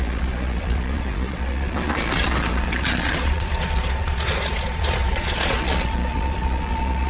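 Plastic snack packaging crinkling in short bursts as a wrapped lollipop and a bag of crisps are set down on a snack plate. A faint steady high tone comes in about halfway through.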